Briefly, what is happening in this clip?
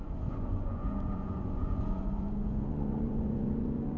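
Chevrolet Camaro SS's 6.2-litre V8 under hard acceleration on a race track, heard from inside the cabin, its engine note climbing steadily in pitch.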